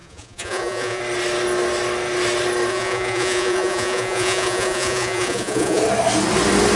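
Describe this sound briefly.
Workshop machines start one after the other.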